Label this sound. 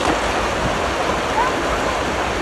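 river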